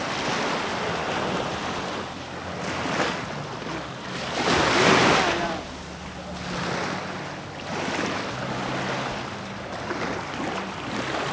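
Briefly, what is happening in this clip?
Small waves washing onto a sandy beach.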